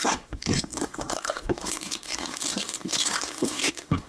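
Clear plastic shrink-wrap being torn and crumpled off a metal trading-card tin, a dense run of irregular crackles.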